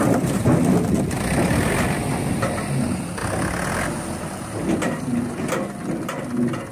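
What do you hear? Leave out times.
Logs tumbling and clattering off the bed of a tipped tractor trailer, over a tractor engine running.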